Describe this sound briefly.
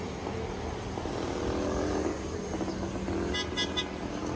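A vehicle engine running amid street traffic, a steady low rumble and hum.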